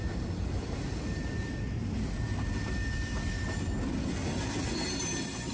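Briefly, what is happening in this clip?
Double-stack intermodal train passing close by: a steady loud rumble of well-car wheels on the rails.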